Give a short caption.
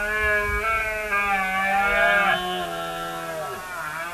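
Red deer stag's rutting roar.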